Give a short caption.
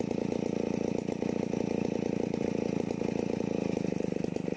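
Stihl 070 two-stroke chainsaw running at idle.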